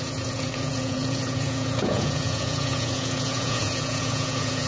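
Raw mutton pieces sizzling in hot oil with fried onions in a pot, a steady sizzle under a faint steady hum. A brief scrape or knock of the spoon about two seconds in, and a sharper knock at the very end.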